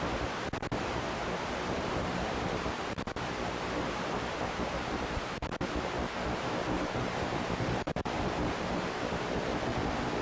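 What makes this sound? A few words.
noise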